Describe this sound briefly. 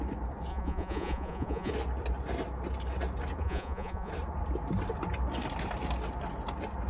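Close-up chewing of a sandwich stuffed with chips: irregular crunches and wet mouth clicks, over a steady low hum.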